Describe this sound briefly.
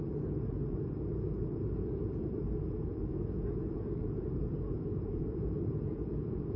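Steady cabin noise inside an Airbus A220-300 with its Pratt & Whitney PW1500G geared turbofans running: an even, loud rumble of engine and airflow, with a faint high whine held throughout.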